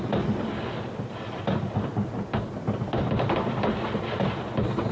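Fireworks and firecrackers going off: irregular sharp bangs and cracks, with a quick cluster of several about three seconds in.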